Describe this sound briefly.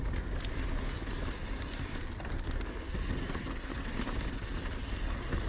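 Mountain bike rolling fast down a dirt trail: steady rumble of the tyres on hardpack and wind rush on the action camera's microphone, with scattered small clicks and rattles from the bike.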